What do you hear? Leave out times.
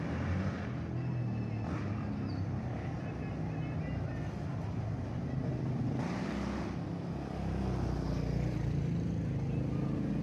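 Steady street din of motorcycles and cars passing, mixed with the chatter of many people.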